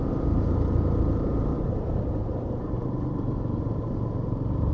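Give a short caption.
A road vehicle's engine and road noise while driving.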